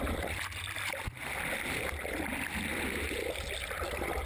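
Water rushing and gurgling against an underwater camera housing towed beside a moving boat, with a heavy low rumble and a single knock about a second in.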